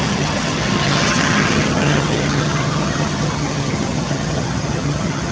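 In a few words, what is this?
traffic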